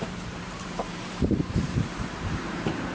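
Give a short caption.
Footsteps on a grass lawn.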